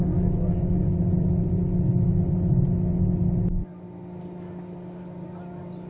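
Steady running noise inside a Queensland Rail Tilt Train passenger car in motion: a low rumble with a steady hum. About two-thirds in, the sound drops suddenly in level and the low rumble falls away, leaving a quieter hum.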